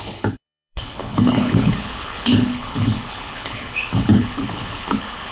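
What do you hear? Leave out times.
Seeni bello pastries deep-frying in oil in a metal wok with a faint sizzle, and a perforated metal skimmer knocking and scraping against the wok as they are turned and lifted out.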